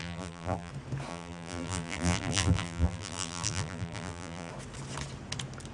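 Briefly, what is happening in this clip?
A sheet of origami paper being folded and creased by hand: irregular crinkles and crackles as flaps are lifted, folded over and pressed flat.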